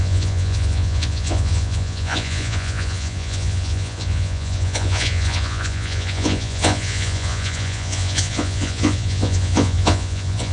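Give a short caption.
Eggs with chopped onion and coriander leaves sizzling in oil in a small frying pan, while a metal fork stirs them and clicks and scrapes against the pan again and again. A steady low hum runs underneath.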